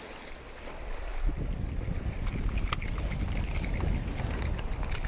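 Spinning reel being cranked to bring in a hooked bluefish, the reel's gears ticking. A low rumble comes in about one and a half seconds in.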